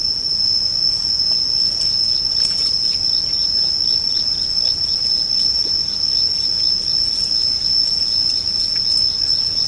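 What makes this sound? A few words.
insects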